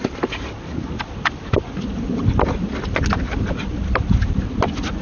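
Flat slabs of rock clacking against each other as they are set by hand into a fire ring: about half a dozen sharp knocks, irregularly spaced.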